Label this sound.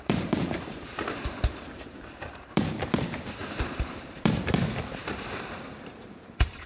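fireworks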